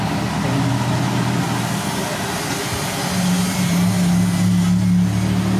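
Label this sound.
engine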